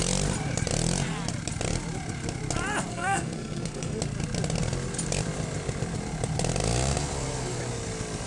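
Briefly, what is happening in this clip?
Beta trials motorcycle engine running and being blipped, its revs rising and falling repeatedly as the bike works through the section.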